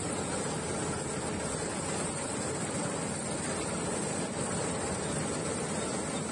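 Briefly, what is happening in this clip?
Combine harvester running steadily under load, its engine and threshing gear working as the header feeds dried crop stalks.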